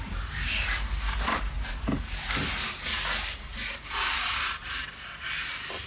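Paper tissue rustling and rubbing as excess paint is mopped off a wet watercolour painting, with a sharp click about one and a half seconds in.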